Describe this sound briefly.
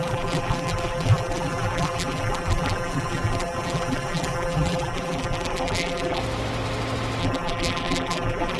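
New Holland combine running under load while harvesting soybeans: engine and threshing machinery make a loud, steady drone with a deep hum and several constant tones above it, unchanging throughout.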